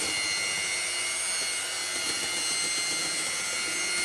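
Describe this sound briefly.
Electric hand mixer beating icing sugar into icing, its motor whining steadily.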